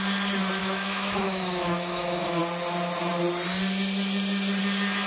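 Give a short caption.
Small electric palm orbital sander with 220-grit paper running steadily against a rubber RC tyre sidewall.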